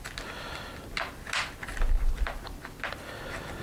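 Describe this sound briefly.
Small, irregular plastic clicks and taps as a KST X08H micro wing servo is pressed and worked into its servo frame in the wing, with a few dull handling bumps.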